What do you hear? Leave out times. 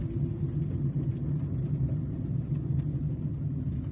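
Car engine and road noise while driving slowly along a city street: a steady low hum with no sudden events.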